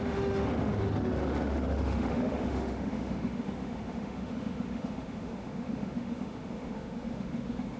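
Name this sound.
train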